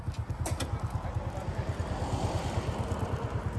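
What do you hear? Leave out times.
Small motorcycle engine idling close by, a steady fast low putter.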